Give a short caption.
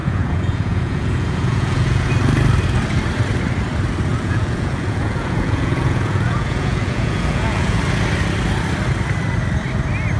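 Steady rumble of motorbike traffic heard from among the moving traffic, with indistinct voices of passers-by mixed in.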